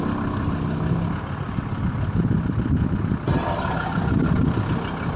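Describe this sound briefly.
Car engine idling as the car creeps forward, its tyre rolling over and crushing small objects. Scattered sharp cracks and several low thumps sound over the engine's steady hum.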